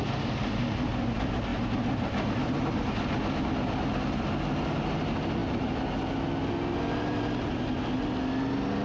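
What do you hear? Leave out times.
Small-block V8 of a DIRTcar 358 dirt modified, heard from inside the cockpit, running at varying throttle with its pitch rising and falling.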